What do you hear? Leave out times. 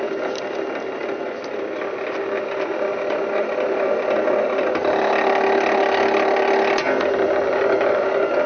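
BLUEROCK MWS-808PMO motorized wire stripper running steadily, its 1 HP electric motor and gear-driven rollers humming.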